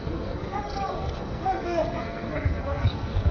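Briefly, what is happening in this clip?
Arena crowd noise with a basketball being dribbled on the court and a few faint shouts.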